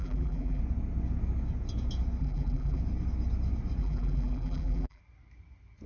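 Wind rumbling and buffeting on the microphone, a steady low roar with a few faint clicks, cut off suddenly about four and a half seconds in, leaving only a quiet background.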